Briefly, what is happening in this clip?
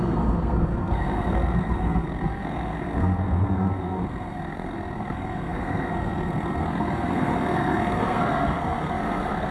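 Steady rumble of road and wind noise picked up by a handlebar-mounted Cycliq bike camera on a moving bicycle.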